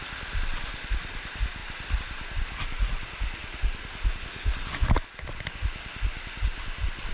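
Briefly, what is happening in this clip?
Rocky mountain creek rushing over boulders in a steady hiss.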